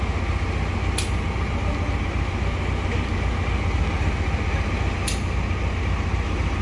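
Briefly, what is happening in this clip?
A KAI CC 201 diesel-electric locomotive idling with a steady low rumble.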